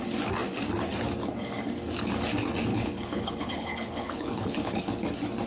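Wire whisk beating flour into a cake batter in a glass bowl by hand: quiet, quick, irregular scraping and tapping of the wires against the glass.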